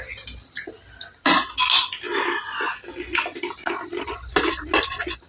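Close-up chewing and mouth sounds of people eating a rice meal, with a few sharp clicks scattered through.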